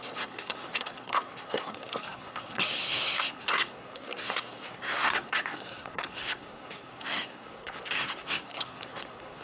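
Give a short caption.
Paper and card handled while a needle and thread are stitched through a handmade book's binding: irregular rustles, light taps and short scratchy pulls.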